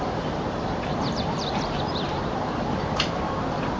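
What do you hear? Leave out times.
Outdoor ambience.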